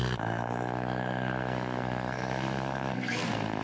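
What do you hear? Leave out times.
Small single-cylinder four-stroke pit bike engine running hard at fairly steady revs while riding.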